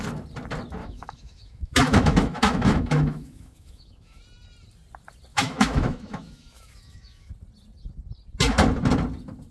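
Rocks clattering and thudding as they are picked up and tossed into a wooden tractor trailer, in four loud bursts, the second one longest. Faint bleating can be heard in the pauses between them.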